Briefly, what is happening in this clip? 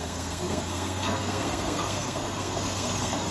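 Komatsu D85EX crawler dozer's six-cylinder diesel running steadily under load as it pushes rock and soil, with clanking steel tracks and scattered knocks of rock against the blade.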